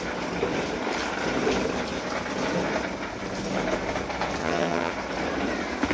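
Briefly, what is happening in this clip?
Plastic wheels of a toy dump truck rolling and rattling over paving stones as it is pulled along, a steady clattering rumble with many small clicks.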